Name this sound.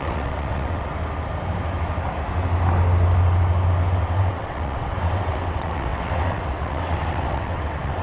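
rumble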